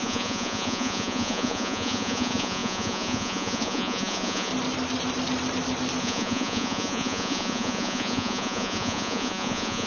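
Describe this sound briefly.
Steady recorded rain, an even hiss of falling water, with a continuous low tone held underneath it, the kind of binaural tone laid under meditation tracks.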